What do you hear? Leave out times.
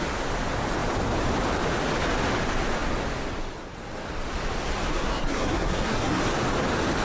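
Ocean surf.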